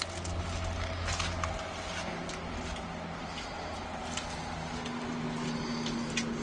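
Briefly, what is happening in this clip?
A vehicle engine running steadily, under a low wind rumble on the microphone, with a few light clicks and taps.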